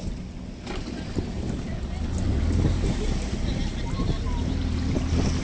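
Towing speedboat's outboard motor running under way, a steady low drone with wind buffeting the microphone and water rushing past; it gets louder about one and a half seconds in.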